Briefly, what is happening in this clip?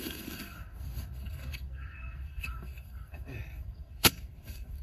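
Harsh, crow-like bird calls repeating, with three sharp knocks.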